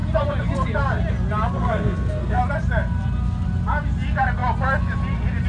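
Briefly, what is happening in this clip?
A side-piped Subaru's engine idling with a steady low rumble under a loud crowd of shouting and talking voices; no bangs or pops.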